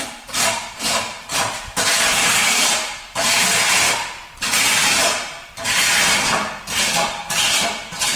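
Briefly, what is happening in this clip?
Repeated scraping strokes of a hand tool working over mortar and tile.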